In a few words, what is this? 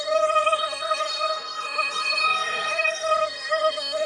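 siren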